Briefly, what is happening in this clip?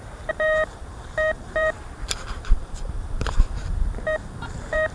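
Hand-held metal detector beeping in short, repeated same-pitch tones as its coil sweeps the ground, each beep signalling metal under the coil.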